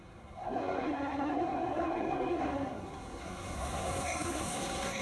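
A diesel locomotive's multi-note air horn sounds one long blast of about two seconds, starting about a second in. The rumble and hiss of the train rolling past then builds up.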